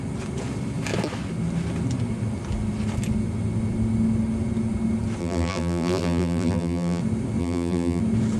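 Sharp smacks of baseballs hitting a catcher's mitt and gear during drills: one loud smack about half a second in, then two softer ones in quick succession a few seconds later. A steady low hum runs underneath.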